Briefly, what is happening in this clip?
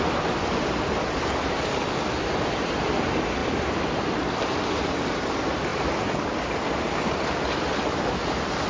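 Soft ocean waves washing onto a beach.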